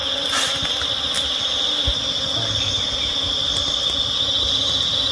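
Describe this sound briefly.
Chorus of jungle insects.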